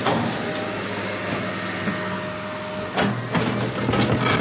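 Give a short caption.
A steady mechanical hum with scattered clicks and knocks.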